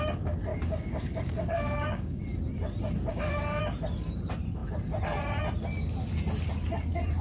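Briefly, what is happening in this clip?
Chickens clucking off-camera.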